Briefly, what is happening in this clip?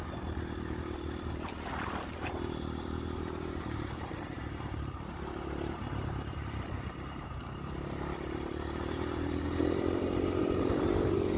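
GPX FSE 250E dual-sport motorcycle's single-cylinder engine running under way on a dirt road, revs rising and falling with the throttle.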